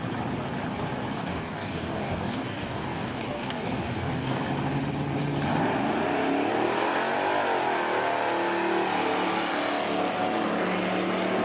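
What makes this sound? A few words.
drag car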